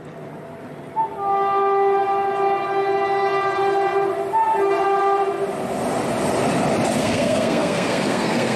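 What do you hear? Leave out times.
Rajdhani Express running through a station at speed.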